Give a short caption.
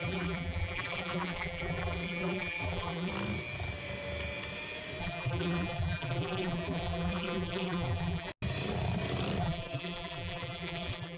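Electric hand mixer running steadily with a high motor whine, its beaters churning eggs, sugar and oil in a glass bowl with scattered clicks as they touch the glass.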